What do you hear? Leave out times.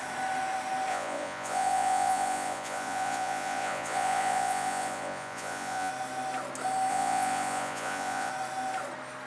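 Mimaki GP-604 direct-to-garment printer printing a t-shirt.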